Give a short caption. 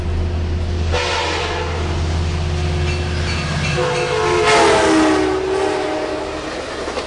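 Multi-chime horn of an Amtrak F59PHI passenger locomotive sounding four short blasts.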